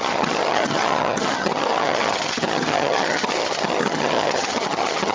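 Aerial fireworks going off: a dense run of bangs and crackling pops close together, with no break.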